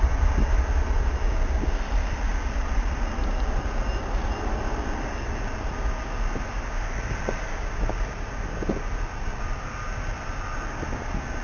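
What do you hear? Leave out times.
Twin Pratt & Whitney jet engines of an Airbus A330-300 at takeoff power: a deep, steady roar that fades slowly as the airliner rolls down the runway and climbs away.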